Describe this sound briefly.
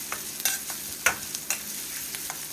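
Sliced shallots frying in hot oil in a metal wok with a steady sizzle. A metal ladle stirs them, clicking and scraping against the wok again and again. The shallots are being fried until golden and crisp.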